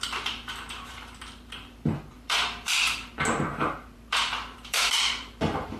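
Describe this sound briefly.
5.56 brass cartridges clicking and clacking as they are loaded through a Camo Brothers magazine speed loader into a 30-round rifle magazine: irregular sharp metallic clicks, many in quick clusters with short pauses between.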